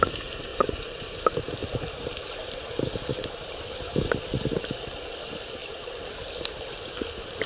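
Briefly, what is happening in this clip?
Mountain-river current heard from underwater: a muffled, continuous gurgling rush with many irregular clicks and knocks, swelling louder a few times.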